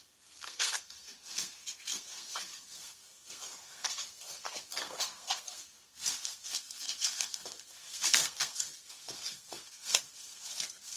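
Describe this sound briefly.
Bubble wrap and plastic packaging pulled off and crumpled by hand: irregular crinkling and crackling.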